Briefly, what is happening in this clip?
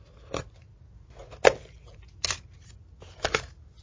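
White cardboard phone-packaging boxes and trays being handled, with repeated taps and knocks as pieces are set down and scraping as box parts slide against each other.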